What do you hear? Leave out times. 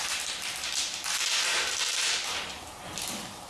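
Small clear plastic parts bag crinkling in the hands as it is handled and opened, with small metal screws and standoffs rattling out onto a cutting mat.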